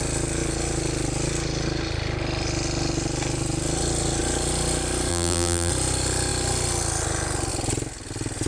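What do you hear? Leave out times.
Engine of a small open off-road vehicle running steadily as it drives over a rough dirt track.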